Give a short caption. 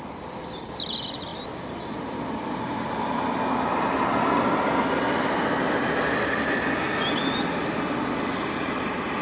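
Songbirds singing short, high, scattered phrases over the steady hum of suburban road traffic.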